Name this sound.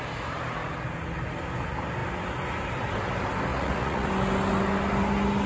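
road traffic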